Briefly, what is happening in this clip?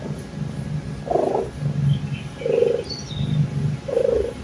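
Snow lynx Bengal cat purring faintly, the purr rising and falling with each breath in a steady rhythm.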